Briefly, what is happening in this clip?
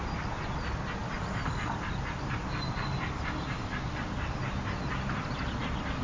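LMS Black Five 44932, a two-cylinder steam locomotive, working hard at a distance: a quick, even rhythm of exhaust beats over a low rumble.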